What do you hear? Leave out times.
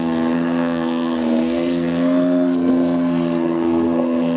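Engine and propeller of a 40% scale RC aerobatic plane running steadily at high power while it holds a prop hang, nose straight up on propeller thrust. The pitch dips and rises a little as the throttle is worked to hold the hover.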